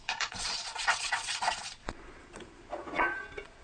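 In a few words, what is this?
sandpaper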